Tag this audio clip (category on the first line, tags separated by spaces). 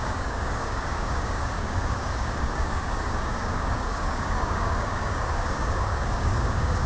Soundscapes > Nature
soundscape alice-holt-forest nature field-recording phenological-recording